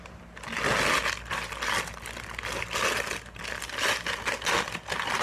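Parcel packaging crinkling and rustling as it is opened by hand, in irregular bursts that start about a second in.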